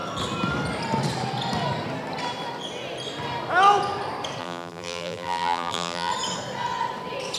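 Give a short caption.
Gym crowd talking and calling out during basketball play, with a basketball bouncing on the hardwood floor and some sharp knocks.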